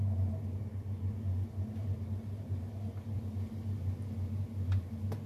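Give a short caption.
Rice-flour dough frying in shallow hot oil in a wok, a faint sizzle over a steady low hum.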